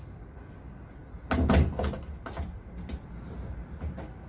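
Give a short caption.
A large padlock and its keys being handled on a metal hasp on a wooden cabinet door: scattered sharp metallic clicks, clinks and key jingles as the padlock is fitted and tested.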